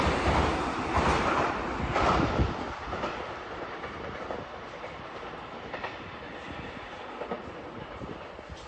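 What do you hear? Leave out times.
Electric commuter train passing through the station without stopping.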